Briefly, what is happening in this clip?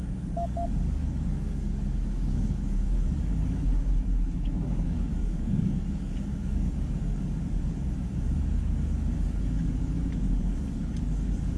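Steady low rumble of a 2019 Ram Power Wagon's 6.4-litre HEMI V8 and tyres driving along a dirt jeep trail.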